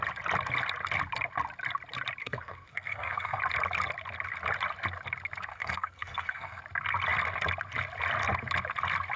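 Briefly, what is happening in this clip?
Water splashing and gurgling continuously against a camera held at the waterline while paddling, a close, crackling wash with no steady tone.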